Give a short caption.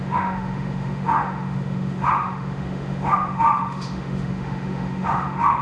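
Dogs barking in a shelter kennel.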